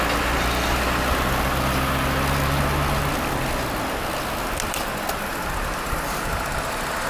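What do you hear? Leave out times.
A car engine running close by.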